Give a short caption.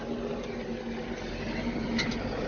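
Controls of a Volvo wheeled excavator handled with the engine off: rubbing and light clicks from the joystick and safety lever over a steady hum.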